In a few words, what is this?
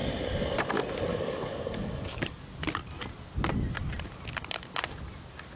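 shellfish shells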